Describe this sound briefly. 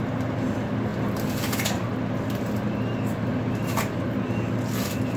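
Kitchen scissors snipping fresh green shallots, a few short crisp cuts over a steady low hum.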